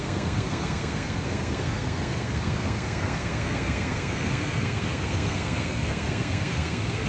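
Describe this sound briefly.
Muddy flash-flood torrent rushing steadily, a continuous loud rush of fast water.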